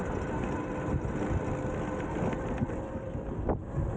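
Wind buffeting the microphone of a camera on a moving scooter, a fluctuating low rumble mixed with road noise, over a faint steady whine.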